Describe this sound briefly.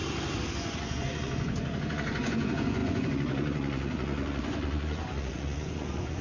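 Konica Minolta production printer running steadily while printing 300 gsm card stock at 120 sheets a minute, a continuous mechanical whir of feeding and ejecting sheets.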